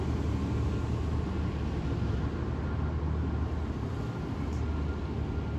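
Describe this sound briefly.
Fire engine's diesel engine running steadily as the truck reverses slowly, a constant low hum with an even wash of noise over it.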